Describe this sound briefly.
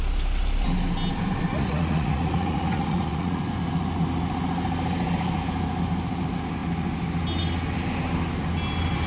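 LiuGong single-drum road roller's diesel engine running steadily as the machine drives over a dirt road bed.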